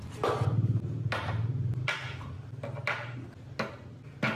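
Grooming-product bottles and jars being set down one after another on a tabletop: about six sharp knocks, spaced under a second apart.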